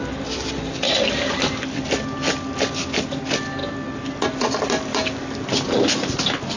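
A run of sharp metal clinks and knocks as a wire-mesh skimmer scoops boiled beef tripe out of a wok and sets it into a stainless steel tray. Near the end come quick knocks of a cleaver on a wooden chopping block.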